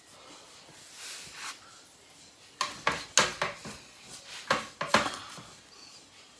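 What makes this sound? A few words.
handling noise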